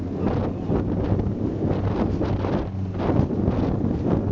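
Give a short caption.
Vintage Albatross runabout speedboat running flat out, its Coventry Climax engine with twin Weber carburettors humming steadily under heavy wind buffeting on the microphone and the hull slamming through chop.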